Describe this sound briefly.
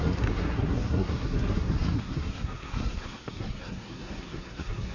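Mountain bike descending a dirt trail: wind buffeting the camera microphone over tyres rolling on gravel and dirt, with the bike rattling over bumps.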